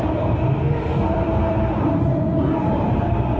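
Loud, heavily distorted hall sound through a church PA: a dense, steady rumble with a few held notes over it.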